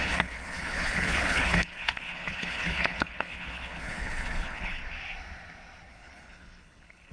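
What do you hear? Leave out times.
Wind rushing over a helmet-mounted camera during a downhill run, with the hiss and scrape of edges on packed snow.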